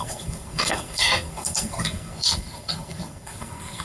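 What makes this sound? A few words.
computer keyboard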